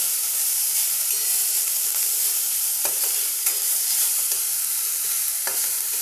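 Hot oil sizzling steadily in a stainless-steel kadai as chopped garlic, ginger, green chillies, cumin and curry leaves fry, with a metal spatula stirring and scraping, knocking against the pan a few times.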